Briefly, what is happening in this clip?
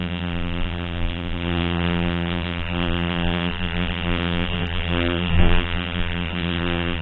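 Dirt bike engine running under load, its pitch rising and falling as the throttle opens and closes, with a few sharp knocks from the bike over rough ground.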